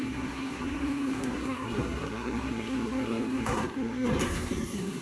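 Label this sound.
garbage truck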